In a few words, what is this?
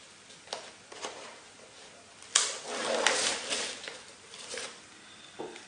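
paper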